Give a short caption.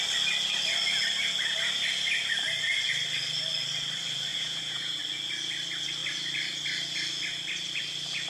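Forest ambience.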